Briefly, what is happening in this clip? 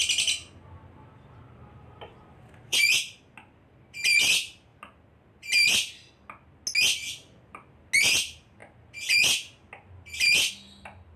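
Lovebird calling.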